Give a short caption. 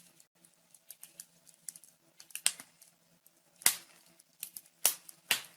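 Wood fire crackling faintly in a fireplace: sparse, irregular pops and snaps from the burning logs over a faint low hum.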